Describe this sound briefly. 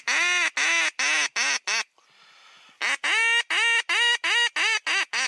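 Hunter's duck call blown close by.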